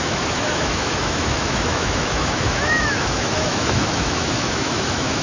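Steady rushing of a waterfall pouring over a rock ledge into a pool below.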